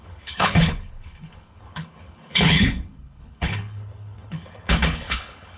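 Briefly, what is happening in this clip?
Rusty exhaust pipe of a Honda CR-V being pulled loose and slid out from under the car, metal clanking and scraping at irregular intervals, with a few sharper knocks.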